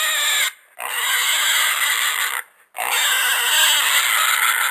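Horse giving three loud, rough, high-pitched calls in a row, each one to two seconds long, with short pauses between them.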